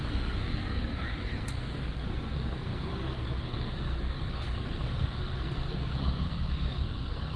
三隆宮, Hsiao Liouciou Island - In the square
In the square, in front of the temple